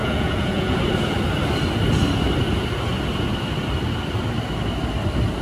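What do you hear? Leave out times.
Tobu 50050-series electric train pulling into an underground station and braking to a stop: wheels rumbling and clattering over the rails, with the motor whine falling in pitch as it slows.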